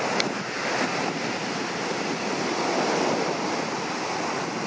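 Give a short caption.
Large ocean waves breaking: a steady rush of surf with some wind on the microphone.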